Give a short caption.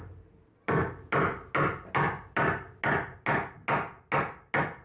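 Claw hammer driving a nail through a wooden batten into a eucalyptus shoring prop, nailing bracing across the props.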